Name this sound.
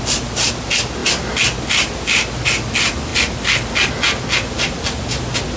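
razor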